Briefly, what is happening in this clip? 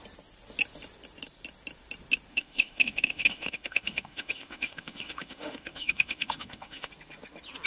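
A metal fork beating eggs in a ceramic bowl.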